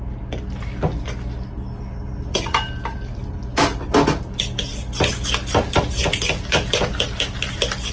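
A metal measuring cup set down with a sharp clack almost four seconds in, then a fork clicking and scraping against a mixing bowl in quick repeated strokes, several a second, as almond flour is stirred into a wet zucchini batter.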